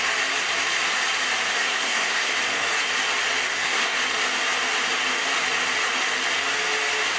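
Small countertop electric blender running steadily, pureeing garlic, onion and fruit with a little water into a runny sauce. The motor cuts off about a second before the end.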